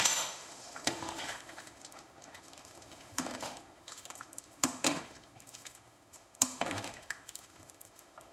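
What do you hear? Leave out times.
Thick bolognese sauce in a stainless steel pot being worked with a plastic spatula.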